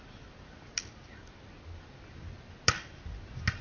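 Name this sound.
click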